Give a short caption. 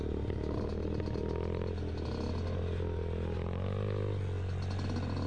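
Dirt bike engine running under way, its pitch rising and falling with the throttle.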